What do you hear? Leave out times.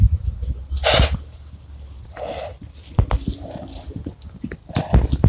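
Horses cantering on turf: scattered dull hoof thuds.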